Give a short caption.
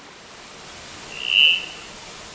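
A sequence of frog calls over a steady hiss of stream noise.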